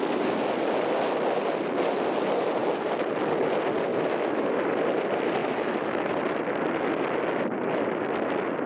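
Steady wind buffeting the microphone, an even low rushing noise with no distinct hoofbeats.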